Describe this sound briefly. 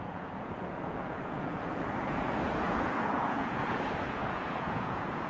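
Boeing 777's jet engines running at taxi thrust as the airliner rolls along the taxiway: a loud, steady noise that swells and eases.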